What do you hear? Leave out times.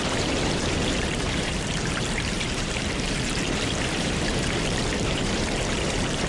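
Aquarium water movement and a stream of air bubbles rising and breaking at the surface, making a steady bubbling trickle.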